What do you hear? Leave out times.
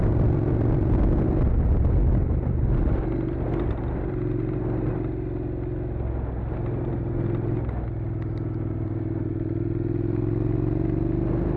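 Honda NC700's parallel-twin engine running at a steady riding speed, its pitch rising and falling a little, under wind rush and tyre noise from a gravel track.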